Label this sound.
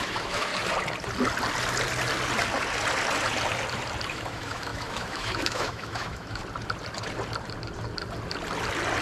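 sea waves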